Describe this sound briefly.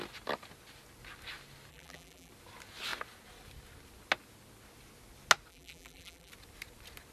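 Wire being twisted by hand to lash a stick cross member onto a wall of upright wooden poles: scattered scrapes, rustles and sharp clicks.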